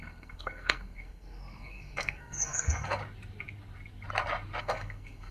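A cat eating from a plastic bowl: faint, irregular chewing clicks in short clusters.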